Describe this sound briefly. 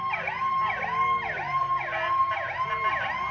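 Several emergency sirens from a fire truck and police cars sounding at once.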